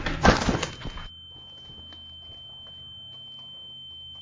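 A loud knock and scuffle as a head strikes a wall, followed by a steady high-pitched ringing tone over suddenly muffled surroundings: an ear-ringing effect for the blow to the head.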